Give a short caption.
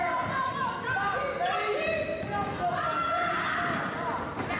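A basketball being dribbled on a hardwood gym floor during play, with many overlapping shouts from players and spectators echoing in the hall.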